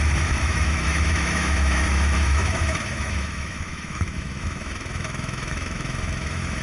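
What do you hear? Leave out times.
Go-kart engine running flat out and backing off with the throttle, heard from the driver's helmet camera with wind rush.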